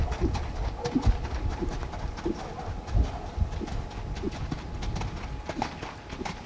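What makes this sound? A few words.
horse hooves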